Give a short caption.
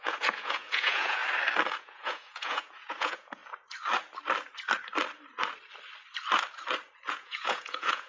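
Crunchy shaved ice being chewed in big bites close to a clip-on microphone.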